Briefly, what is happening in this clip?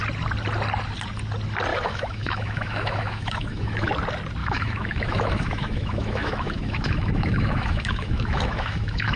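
Kayak paddle strokes dipping into calm water in a steady rhythm, each with a short splash and trickle of drips, over a low steady hum.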